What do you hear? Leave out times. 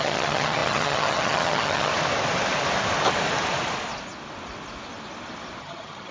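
Creek water rushing steadily, with a few faint clicks.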